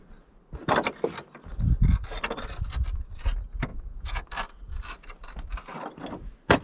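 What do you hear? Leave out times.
Hiking footsteps crunching and scraping on a rocky, gravelly trail.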